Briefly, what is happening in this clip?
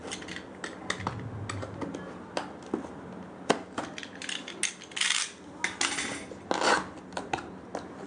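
Small cardboard product box being opened by hand: a cutting tool slitting the tape seal, with scattered irregular clicks, taps and scrapes of cardboard and handling.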